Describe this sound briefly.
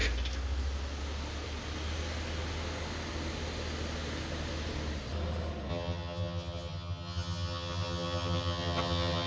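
John Deere backhoe loader's diesel engine running while it plows snow.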